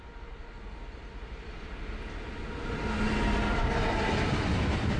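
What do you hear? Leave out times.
Diesel freight train passing.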